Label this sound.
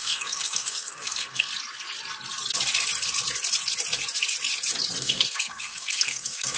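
water tap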